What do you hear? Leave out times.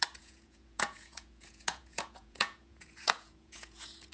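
Spoon clicking and knocking against a bowl in irregular sharp taps, about a dozen, as apple wedges are stirred.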